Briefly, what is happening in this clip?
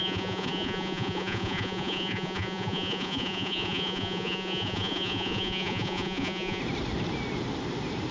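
Outdoor bush ambience: small birds chirping in scattered short phrases over a steady low rumble.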